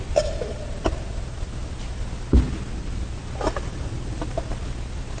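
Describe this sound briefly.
Metal altar vessels (gold chalices and a ciborium) clinking and knocking as they are handled and set down on the altar.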